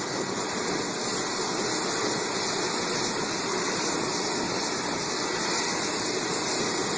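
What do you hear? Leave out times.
Steady hiss and rumble of jet engines as a business jet taxis across an airport apron at low power, with a thin, steady high whine over it.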